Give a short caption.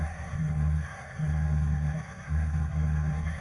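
CMB91RS two-stroke nitro-methanol model boat engine running flat out, a high-revving whine whose pitch dips and recovers several times.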